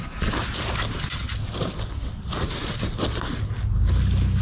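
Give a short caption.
Fabric baseball caps being picked up and handled, with soft rustles and scattered small clicks.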